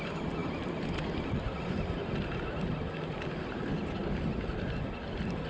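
Steady wind buffeting the microphone, a dense low rumble.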